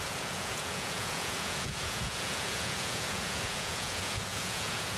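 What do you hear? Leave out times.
Heavy, wind-driven rain pouring down in a severe thunderstorm: a steady, dense hiss of rain on surfaces.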